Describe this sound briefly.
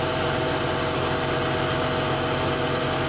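Truck-mounted knuckle-boom crane running under load as it lifts an assembled lift shaft: its engine and hydraulics give a steady drone with several held tones.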